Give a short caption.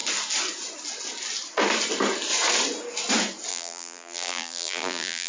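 Gloved hands handling a perfume bottle: the gloves rub and rustle against it.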